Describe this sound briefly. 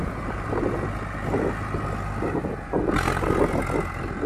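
Mahindra Arjun tractor's diesel engine working hard as it pulls a heavily loaded soil trolley up a slope, its revs rising and falling.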